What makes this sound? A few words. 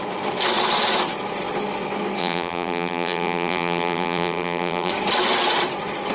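drill press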